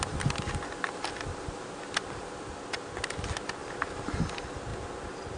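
Bengal kitten scrabbling and pouncing at a wire wand toy on a blanket-covered bed: scattered light clicks and ticks with a few soft thumps, over a faint steady hum.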